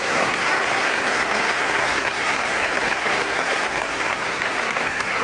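Audience applauding, a dense patter of many hands clapping that slowly tapers off toward the end.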